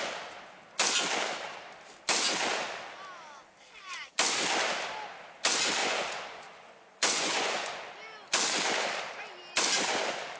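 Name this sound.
gunshot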